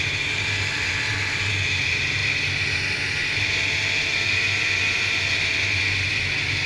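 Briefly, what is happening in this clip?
Snowmobile running steadily along a trail at cruising speed: a constant engine drone with a high steady whine over it, the engine pitch drifting up and down a little with the throttle.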